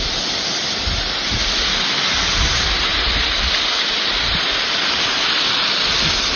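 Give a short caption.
Pop-up lawn sprinkler heads spraying water with a steady hiss.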